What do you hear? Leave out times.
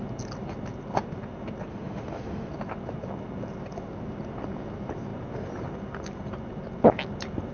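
Close-miked mouth sounds of someone eating chicken biryani: chewing with scattered wet clicks and smacks, and fingers working through the rice on the plate.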